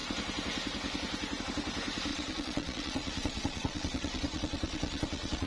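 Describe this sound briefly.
Homemade engine-driven circular sawmill running steadily, its large circular blade ripping planks lengthwise; the higher ripping noise of the cut comes and goes as boards are fed through.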